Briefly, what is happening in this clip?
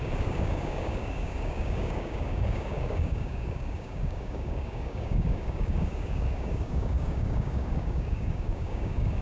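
Wind buffeting the camera microphone of a paraglider in flight.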